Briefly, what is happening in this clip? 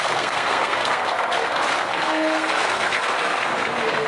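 A large audience applauding steadily for the whole stretch, with a few voices faintly under the clapping. Old videotape adds a steady low hum.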